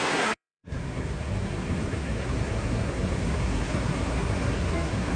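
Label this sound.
floodwater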